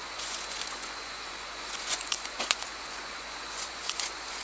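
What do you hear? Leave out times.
Steady high-pitched chirring of autumn insects.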